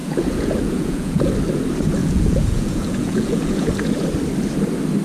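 Low, steady outdoor rumble of water moving around a wading angler and wind on the microphone, with a few faint clicks.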